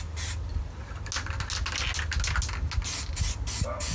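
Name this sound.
spray can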